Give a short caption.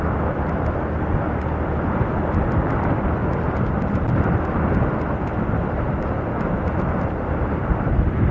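Yamaha Sniper 150 motorcycle ridden at speed: a steady rush of wind and engine noise.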